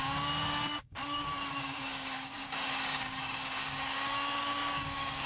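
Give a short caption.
Cordless drill running steadily with a long, thin pilot bit boring through wood. The bit is meeting something hard in the hole.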